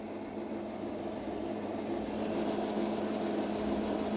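Electric stand mixer motor running at low speed, its dough hook kneading a whole-wheat dough; a steady hum that grows slightly louder.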